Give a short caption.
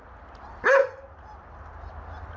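Dogs barking.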